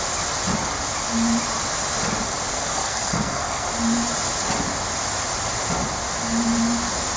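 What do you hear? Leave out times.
OL49 steam locomotive standing in steam and hissing steadily.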